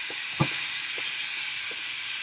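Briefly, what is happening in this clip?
Electric pressure cooker venting steam through its pressure-release valve: a steady hiss as the pressure is let out after cooking.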